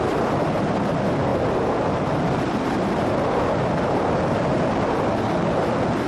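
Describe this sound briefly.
Loud, steady wind rush over the microphone of a paramotor in a steep banking turn, with the motor's drone underneath.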